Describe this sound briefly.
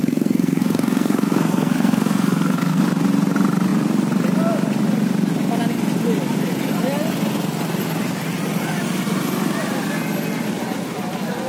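Motorcycle engines running and passing along a street, a steady low hum throughout, with people's voices calling out over it.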